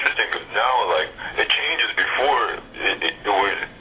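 Speech only: a person talking in a conversation.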